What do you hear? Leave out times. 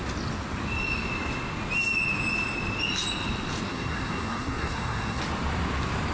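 Street traffic ambience: a steady low rumble of road traffic.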